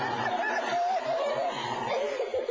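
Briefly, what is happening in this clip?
Dog growling and grumbling over a bone in one long, unbroken stretch that wavers up and down in pitch: a possessive guarding growl.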